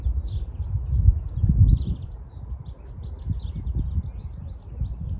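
Small birds chirping and trilling continuously over a low, uneven rumble that swells briefly about one and a half seconds in.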